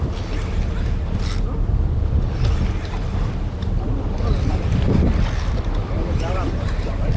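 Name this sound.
wind and water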